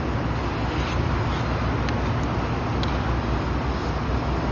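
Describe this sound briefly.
Steady low outdoor rumble.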